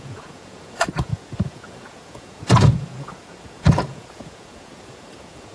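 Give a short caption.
Jarrah firewood being split and handled with an axe: sharp hard-wood knocks at irregular intervals, with three heavier, duller thuds of wood pieces landing.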